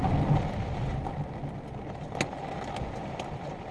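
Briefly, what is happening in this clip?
Heavy thunderstorm rain, an even hiss dotted with many sharp ticks of drops striking a surface, over a steady hum.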